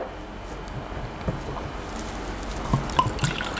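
Whisky pouring fast from a porcelain flagon into a glass, a steady splashing stream, after a single light knock near the start.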